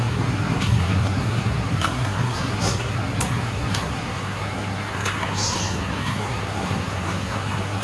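Mouth sounds of chewing fried instant noodles and spicy meatballs: scattered wet clicks and smacks at irregular moments, over a steady low hum.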